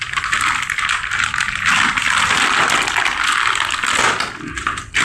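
Plastic packaging crinkling and rustling as a new, still-bagged power cable is handled, with one sharp click about four seconds in.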